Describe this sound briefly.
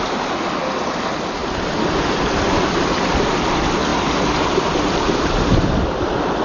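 Steady rush of a small hill-stream waterfall and its cascades pouring over rocks.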